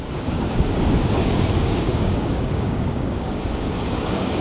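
Sea surf breaking and washing against the jetty's boulders, a steady rush that swells louder about a second in, with wind buffeting the microphone.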